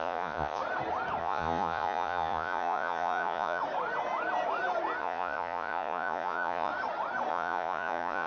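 Vehicle siren on a fast yelp, its pitch sweeping up and down about three times a second, over the steady noise of a large crowd.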